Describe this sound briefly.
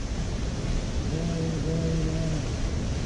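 Steady low road rumble inside a moving car's cabin.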